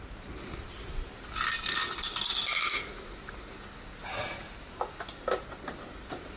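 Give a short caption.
Handling noise of a plastic tail-light lens and small hard parts.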